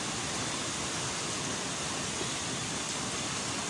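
White water of a river cascade rushing over large boulders: a steady, even rush of water.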